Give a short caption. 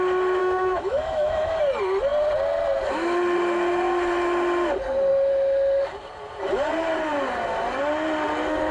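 Radio-controlled Volvo EC160E model excavator working its arm and bucket, its drive motor whining continuously.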